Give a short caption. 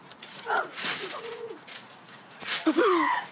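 Children giving short yelps and squealing cries as they wrestle on a trampoline, with scattered thumps and rustling from bodies landing on the mat.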